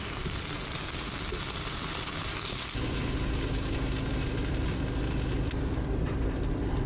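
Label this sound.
frying pan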